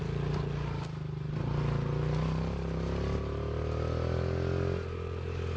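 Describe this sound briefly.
Dirt bike engine running under throttle on a rough trail, the revs rising and falling, with clatter from the bumps.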